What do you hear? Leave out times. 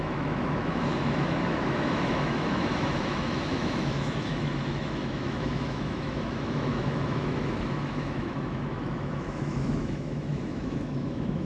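Car driving along a road: a steady drone of engine and tyre noise.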